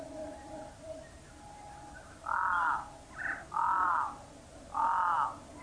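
A crow cawing three times, each caw about half a second long and a little over a second apart, with a few fainter short calls in between.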